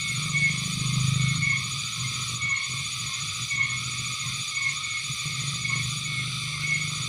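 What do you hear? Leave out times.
Steady chorus of frogs and insects.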